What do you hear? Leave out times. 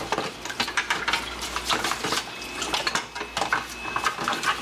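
Kitchen tap running into a stainless steel sink while dishes are rinsed and scrubbed with a bottle brush.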